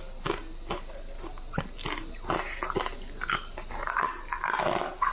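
Ice cubes crunched between the teeth close to a lapel microphone: steady chewing crunches about two a second, then a denser run of crackling crunches after a fresh piece goes in, about three seconds in.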